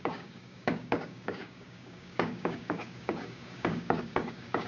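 Kitchen knife tapping the cutting board as raw chicken breast is sliced into strips: an uneven run of sharp knocks, about two or three a second, with a brief lull about two seconds in.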